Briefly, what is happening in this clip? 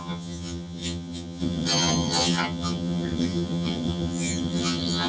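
Close-up mukbang eating sounds: bites and chewing of a tortilla-crust pizza topped with nuts, with scattered sharp clicks and knocks of dishes.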